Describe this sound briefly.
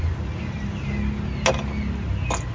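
Metal forks and spoons clicking against oyster shells and ceramic plates as steamed oysters are picked open.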